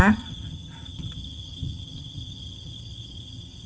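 A brief spoken word at the start, then quiet background with a steady, faint, high-pitched whine that does not change. One soft low thump comes a little under two seconds in.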